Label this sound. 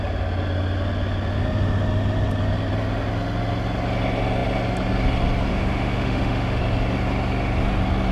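motorcycle engine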